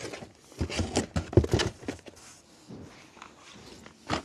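Plastic VHS tape cases clacking and sliding against each other as they are handled and pulled from a cardboard box: a flurry of sharp knocks about a second in, quieter rustling, then another knock near the end.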